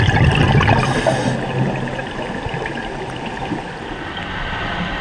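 Underwater water noise picked up by a dive camera: a low gurgling rush, loudest in the first two seconds, then fading to a faint hiss.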